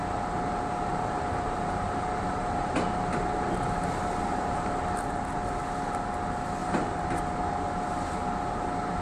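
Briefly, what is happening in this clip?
Passenger coach of a Korean Mugunghwa-ho train running slowly on jointed track, heard from inside the rear of the last car.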